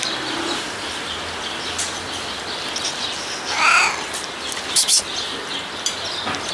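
Domestic cat giving one short meow that bends in pitch about halfway through, followed about a second later by two sharp clicks.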